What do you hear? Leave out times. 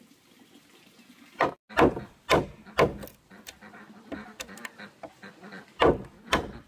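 Wood being struck again and again with a hand tool: sharp knocks in short runs of two to four blows, with brief pauses between the runs.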